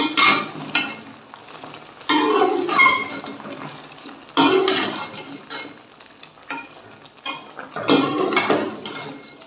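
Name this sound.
stirring spoon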